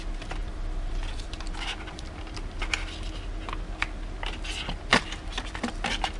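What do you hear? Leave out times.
Unboxing handling of a small cardboard SSD box: the flap is opened and the wrapped 2.5-inch SSD is slid out, giving irregular rustling and crinkling of the packaging with scattered clicks.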